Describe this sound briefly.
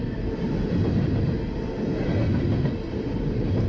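Freight train of empty ethanol tank cars rolling past, its wheels clicking over the rail joints in a steady repeating rhythm.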